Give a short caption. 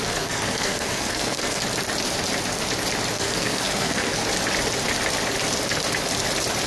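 Heavy rain falling: a steady hiss with many separate drop hits.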